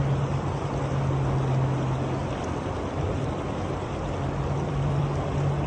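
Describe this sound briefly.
River water rushing steadily over a shallow, rippling riffle, with a steady low hum underneath.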